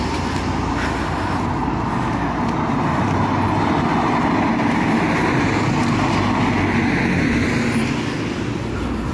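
Road traffic on a residential street: a passing vehicle's engine and tyre noise builds to its loudest about halfway through, then fades away.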